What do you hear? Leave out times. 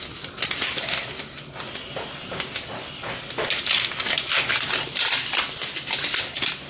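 Paper tea-bag sachets and tea bags crinkling as they are opened, the bags pulled out and folded by hand.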